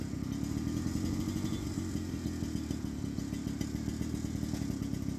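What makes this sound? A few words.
tiller engine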